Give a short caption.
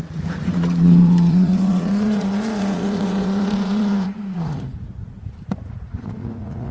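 Bilcross car engine revving hard on a dirt track, its pitch climbing, dropping and climbing again with gear changes and lifts off the throttle.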